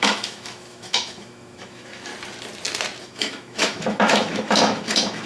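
Crisp crust of an oven-baked pepperoni pizza crunching as a blade cuts down through it, a string of short crackles that comes thicker in the second half. The crunch marks a crispy outer crust.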